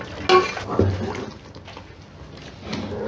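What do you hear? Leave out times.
Pieces of chicken tipped from a steel pot into a karahi of thick tomato masala.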